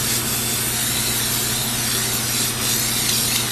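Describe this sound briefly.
Aerosol cleaner spraying in a steady hiss onto a freshly turned lathe shaft to wash off the cutting oil, over a low steady hum.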